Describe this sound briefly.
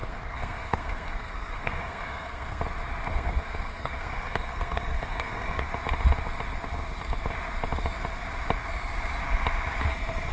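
Wind rushing over a GoPro's microphone on a moving bicycle, with low, uneven buffeting rumble.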